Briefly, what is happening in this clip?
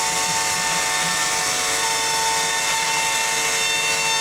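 CNC router spindle running steadily as its bit carves grooves into a solid wood door panel: a steady whine of several held tones over the rasp of the cutter in the wood.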